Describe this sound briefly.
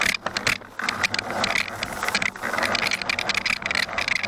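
Electric dirt bike riding over a rocky trail: a loud, continuous mix of tyre and chassis noise with dense, rapid knocks and rattles, heard close up from a camera mounted on the rear fender.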